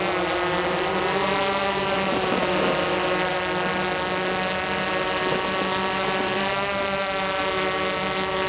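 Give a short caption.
Tarot X8 coaxial octocopter flying, its eight motors spinning DJI 1552 propellers in a steady, many-toned drone whose pitch wavers up and down as the motors change speed.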